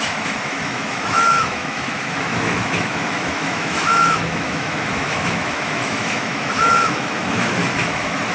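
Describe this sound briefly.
UV flatbed printer printing on acrylic: a steady running hum.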